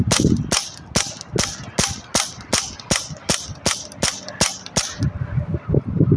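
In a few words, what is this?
air rifle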